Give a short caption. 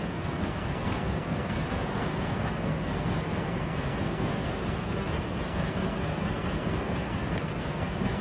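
Tracked demolition excavators' diesel engines running steadily under load, a continuous heavy-machinery rumble from the site.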